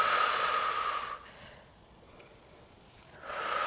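A woman breathing deeply during a stretch: one long breath lasting about a second and a half, a pause, then another long breath starting near the end.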